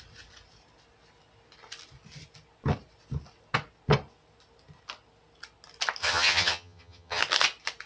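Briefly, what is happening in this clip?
A tarot deck being shuffled by hand: irregular bursts of card rustle, with several sharp taps of the cards in between.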